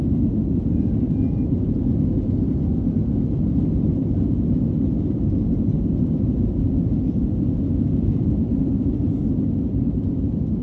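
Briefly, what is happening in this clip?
Jet airliner cabin noise during climb-out after take-off: a steady low rumble of the engines and rushing air, heard inside the cabin from a window seat over the wing.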